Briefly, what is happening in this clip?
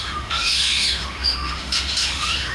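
Many caged birds in a zoo aviary calling.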